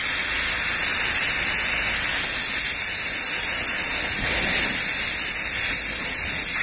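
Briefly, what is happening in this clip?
Nitrogen test pressure being vented from a car's A/C system through the service hoses: a steady, loud hiss of escaping gas. The system had held the pressure in a leak test after a compressor valve repair.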